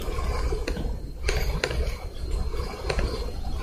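A few scattered, faint clicks from a laptop keyboard being worked at, over a low steady hum.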